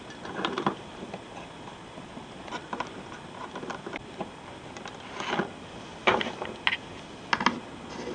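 Small plastic Littlest Pet Shop figurines being picked up and set down on paper over a tabletop: scattered light taps and clicks, with a few sharper ones in the last few seconds.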